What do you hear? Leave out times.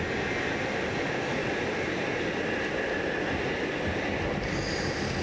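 R68 subway car running through a tunnel, heard from inside the car: a steady loud rumble of wheels on rail and motors.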